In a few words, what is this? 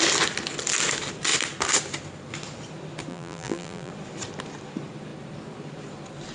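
wrapper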